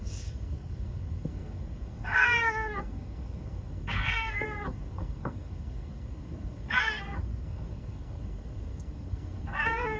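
A calico cat meowing four times, each meow a separate drawn-out cry. The crying is hoarse from long calling. She is a former stray crying at the window to be let outside.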